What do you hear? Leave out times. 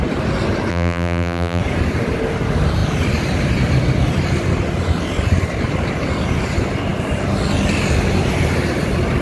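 Street traffic at low speed: cars, light trucks, a city bus and scooters driving past, their engines running over a steady rumble.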